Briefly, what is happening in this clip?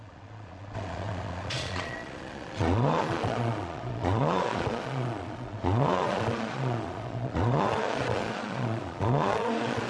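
BMW M440i's B58 turbocharged 3.0-litre straight-six, fitted with an Akrapovič four-pipe exhaust and HJS downpipe, free-revved while standing: a run of quick blips, each rising and falling in pitch.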